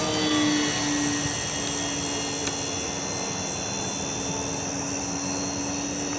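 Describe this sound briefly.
Crickets chirping steadily while the FMS Firefly's electric motor and propeller drone overhead.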